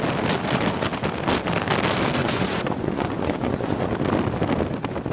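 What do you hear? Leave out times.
A moving passenger train's wheels and carriage making a dense, steady rattling clatter, mixed with wind buffeting a microphone held out of the carriage window.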